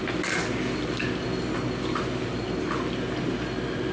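A man chewing a mouthful of steak: a short breathy noise about half a second in, then a few faint mouth clicks, over a low steady hum.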